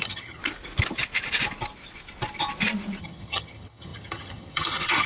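Scattered light clicks and rattles of a vacuum cleaner motor's fan being unscrewed by hand and lifted off its shaft, with a louder clatter of parts about four and a half seconds in.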